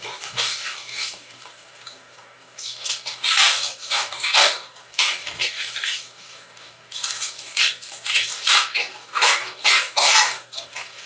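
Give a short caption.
Trading-card packs being opened and stiff chrome cards handled.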